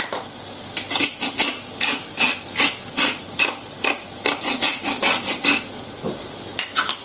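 Hand-twisted pepper mill grinding pepper onto the food in a run of short grinding strokes, about two to three a second.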